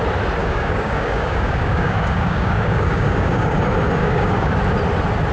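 Jet engines of a Cathay Pacific Airbus A330-300 (Rolls-Royce Trent 700 turbofans) heard as a steady low rumble as the airliner climbs away at takeoff power.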